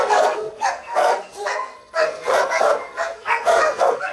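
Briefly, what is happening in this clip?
Shelter dogs barking, a dense, almost unbroken run of barks from several dogs at once.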